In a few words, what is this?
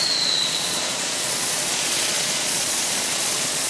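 factory machinery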